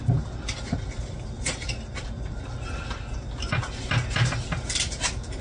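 Scattered light taps and knocks of raw chicken wings being rolled by hand in a bowl of dry spice rub, with a small bunch of taps around three and a half to four and a half seconds in.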